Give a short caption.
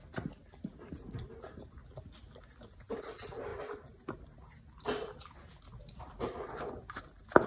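Siberian husky eating from a small bowl: chewing and biting with sharp little clicks and crackles that come in irregular bursts with short pauses.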